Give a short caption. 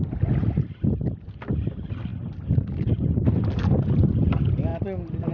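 Wind buffeting the microphone over waves washing against a small outrigger boat on choppy sea, with scattered knocks against the hull.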